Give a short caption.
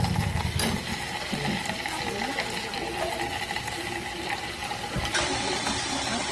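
Meat sizzling in a pan on a portable butane gas stove, stirred and turned with metal tongs, over background chatter.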